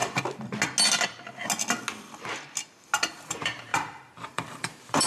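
Metal hand tools clinking and clicking against a chainsaw crankcase and crankshaft as the crank is being fitted: irregular sharp knocks and rattles.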